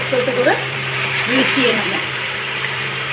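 Raw mango pieces sizzling in oil in a large metal kadai while a metal spatula slowly turns them, over a steady low hum.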